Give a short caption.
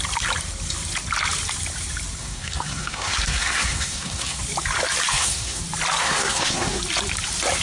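Shallow muddy paddy water splashing and sloshing as hands grope and feet wade through it, in irregular short splashes.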